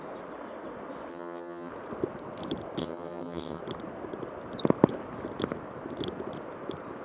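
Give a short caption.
Shallow river flowing over a stony bed, a steady rush of water.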